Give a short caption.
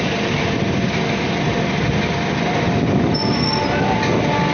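MEMU electric train running, heard from the open doorway of a moving coach: a steady rumble of wheels on the track with a faint whine that comes and goes.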